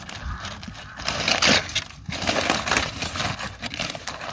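Aluminium foil crinkling and rustling in uneven bursts as hands pull open a foil-wrapped parcel.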